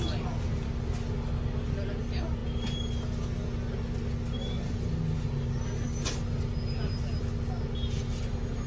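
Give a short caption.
Cabin noise inside a New Routemaster hybrid double-decker bus on the move: a steady drivetrain hum with a constant tone over a low rumble, and faint passenger voices.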